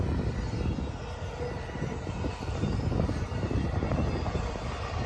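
Intermodal freight train of double-stack well cars rolling past steadily, a continuous low rumble with the clatter of wheels on the rails.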